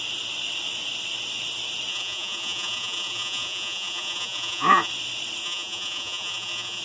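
Steady high-pitched chirring of insects in the evening air. About five seconds in comes one short, loud call that rises in pitch.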